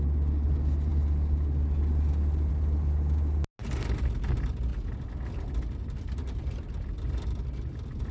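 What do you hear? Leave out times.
A vehicle driving, heard from inside: a steady, loud low engine and road rumble.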